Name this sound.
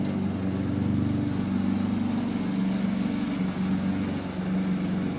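lawn mower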